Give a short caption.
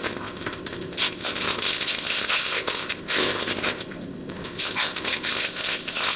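Foil wrappers of Topps Chrome trading-card packs crinkling and tearing as the packs are ripped open and handled by hand, in repeated bursts with short pauses between them.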